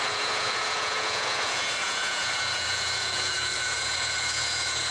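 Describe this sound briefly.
Electric power tools on wood.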